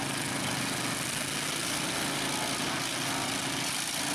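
Derby lawn mower engines running steadily at idle, an even, unbroken small-engine drone.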